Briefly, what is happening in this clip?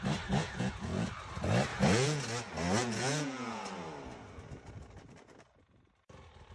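Enduro dirt bike engines revving in repeated short bursts, their pitch rising and falling with each blip of the throttle.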